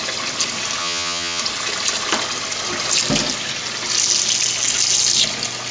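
Kitchen faucet running cold water into a pot of freshly drained cooked pasta shells in the sink to cool them: a steady splashing hiss that swells louder for about a second past the middle of the stretch, with a dull knock of the pot about halfway through.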